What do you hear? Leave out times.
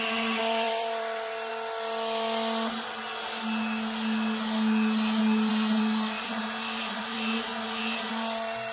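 Small electric detail sander running steadily.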